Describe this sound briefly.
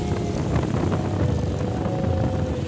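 Police siren wailing in slow, long glides: it falls in pitch.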